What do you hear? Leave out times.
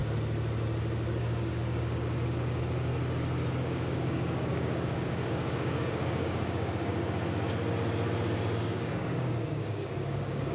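Straight-piped Kenworth semi truck's diesel engine pulling a loaded grain trailer, heard from inside the cab.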